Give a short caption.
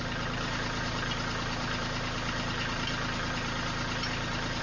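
Kubota diesel engine idling steadily, with no change in engine speed.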